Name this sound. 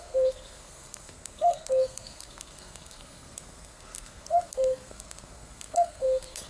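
cuckoo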